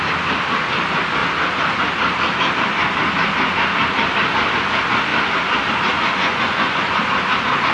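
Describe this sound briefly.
Steam locomotive working hard up a grade, its exhaust a rapid, steady chuffing over a continuous hiss, growing gradually louder.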